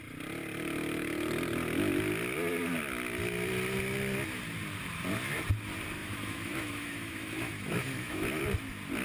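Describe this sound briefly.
Sport quad (ATV) engine heard from onboard, revving hard and easing off over and over as it runs around a dirt track, its pitch rising and falling with each acceleration and shift.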